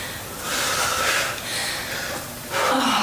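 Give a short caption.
Heavy breathing of people straining through reverse crunches.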